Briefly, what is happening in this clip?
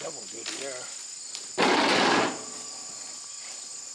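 Leafy tree branches rustling and shaking loudly as a long pole is pushed up into them.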